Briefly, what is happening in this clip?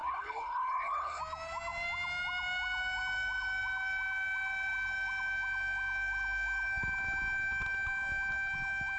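Fire truck sirens on an emergency run.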